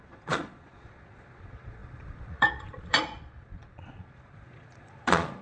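Microwave oven door opened with a clack, a ceramic mug of water set inside with two clinks on the turntable, and the door pushed shut with a clunk near the end.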